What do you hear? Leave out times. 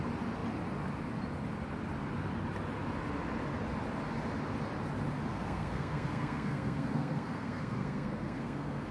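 Road traffic at a bus stop, with a Volvo double-decker bus's engine running close by.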